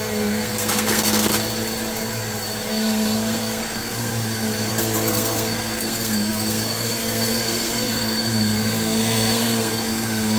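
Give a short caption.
Bissell Purple Helix upright vacuum running over a rug, a steady motor hum with a thin high whine on top.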